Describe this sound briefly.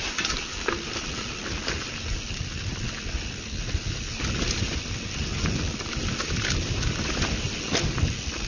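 Mountain bike riding down a dirt singletrack, heard from on the bike.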